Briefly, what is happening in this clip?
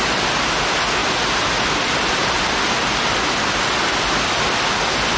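Waterfall rushing steadily, heard from close by at the top of the drop.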